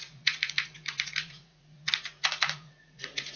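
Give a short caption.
Computer keyboard being typed on in short runs of keystrokes with brief pauses between them, over a low steady hum.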